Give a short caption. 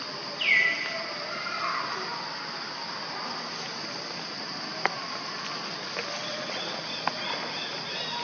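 A steady high-pitched insect drone.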